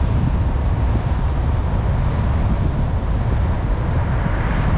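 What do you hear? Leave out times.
Car driving: steady engine and tyre noise with a deep rumble.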